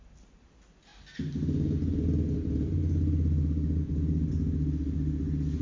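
A motorcycle engine comes in suddenly about a second in and runs steadily after a few light clicks.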